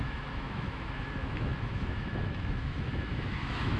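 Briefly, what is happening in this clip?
Wind buffeting the microphone while riding an e-bike at speed, a dense low rumble.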